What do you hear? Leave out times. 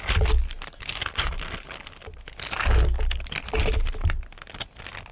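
Plastic bag of fresh cranberries crinkling and rustling as it is shaken out over a stainless saucepan, with berries tumbling in as irregular clicks and a few louder handling noises.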